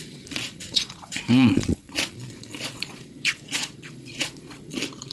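Crunching and chewing of asinan Betawi with its crisp noodle crackers (kerupuk mie), a run of short crackly bites, with a short vocal sound about one and a half seconds in.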